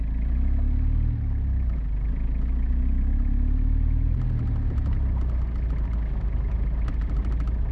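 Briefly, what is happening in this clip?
A 4x4 camper driving on a gravel road: a steady low engine and road rumble.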